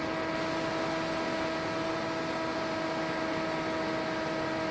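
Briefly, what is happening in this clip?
FX-61 flying wing's electric motor and pusher propeller in flight, recorded from the onboard camera: a steady, loud drone with air rushing past.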